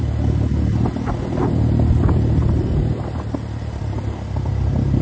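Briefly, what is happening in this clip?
Onboard sound of a motorcycle being ridden: its engine runs steadily under way, with wind rumble.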